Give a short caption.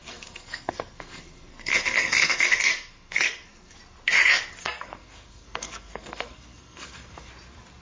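A stone Clovis point being knapped with an ivory punch.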